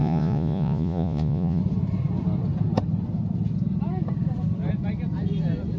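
Voices talking over a steady low rumble; about two and a half seconds in, a single sharp knock of a large knife striking the wooden chopping block.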